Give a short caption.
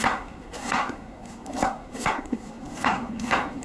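Kitchen knife chopping peeled fruit into chunks on a wooden cutting board.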